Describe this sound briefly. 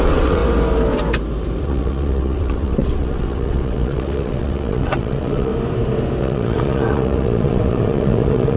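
Lexus SC430 cabin noise while driving: steady engine and road hum with a hiss of wind.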